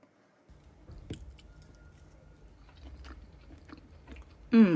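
A person chewing crispy battered beef, with soft crunches and mouth clicks. Near the end comes a short hum that falls in pitch.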